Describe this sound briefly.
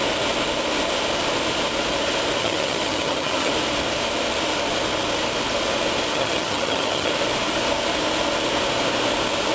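Open-bowl centrifuge spinning at speed, a steady mechanical whir with hiss.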